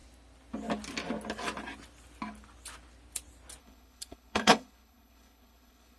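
Fabric and thread rustling and scraping as the thread is handled, for about a second. Then a few light clicks and a sharp double click about four and a half seconds in, from a pair of scissors being used and laid down on a wooden tabletop.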